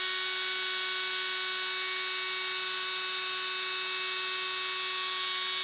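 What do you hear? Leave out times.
Small high-speed electric rotary tool, mounted as a milling spindle on an ABB IRB 120 industrial robot, running steadily while it mills a workpiece: a constant whine that holds the same pitch throughout.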